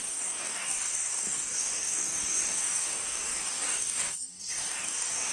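Homemade 12-volt key cutting machine running, its small DC motor whining as the cutter wheel grinds into a brass key blank. The sound drops out briefly near the end and picks up again.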